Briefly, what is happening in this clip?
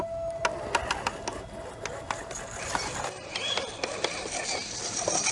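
Radio-controlled scale crawler on an Axial chassis driving over loose dirt.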